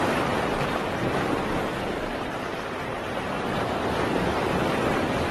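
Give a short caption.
Steady rush of water and wind heard aboard a small fishing boat moving across a lake.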